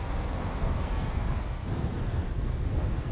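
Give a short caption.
Strong wind buffeting the microphone over the steady rush of rough surf breaking on the shore.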